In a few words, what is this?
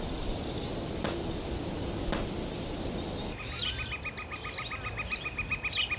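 forest ambience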